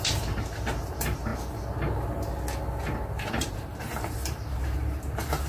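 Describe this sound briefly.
Silicone spatula stirring and scraping thick brigadeiro mixture against the bottom and sides of an aluminium saucepan.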